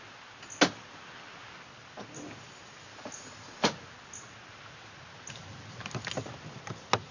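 Pop-top camper roof being pushed up, with two sharp knocks about three seconds apart. Near the end comes a run of clattering plastic clicks and handling noise as a red 30-amp shore-power plug is pushed and twisted into the trailer's power inlet.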